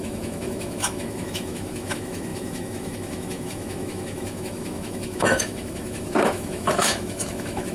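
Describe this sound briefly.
Metal spoon scraping and clinking against bowls as flour is scooped and weighed, with scattered knocks of glass and china dishes set down on the counter.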